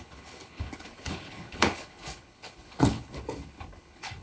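Handling noise from a sheet of corrugated cardboard and a pair of scissors on a wooden work surface: faint scraping with a few light knocks, the loudest about two and three seconds in.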